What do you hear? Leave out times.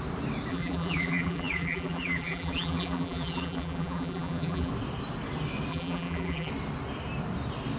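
Outdoor ambience: a steady low background rumble with small birds chirping and twittering in two spells.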